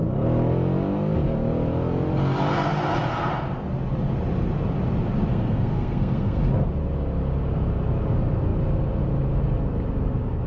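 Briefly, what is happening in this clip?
Tuned Mercedes C63 AMG's 5.5-litre twin-turbo V8 running under way, heard from inside the cabin.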